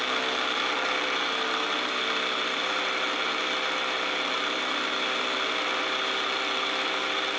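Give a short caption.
Boeing-Stearman Model 75 biplane's radial engine running in flight, with a loud rush of airflow over the wing-mounted microphone.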